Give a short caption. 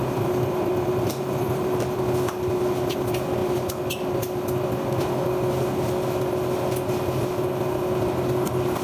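Two-roll rubber mill running, its steel rolls working a sheet of silicone compound: a loud, steady mechanical drone with a constant low hum.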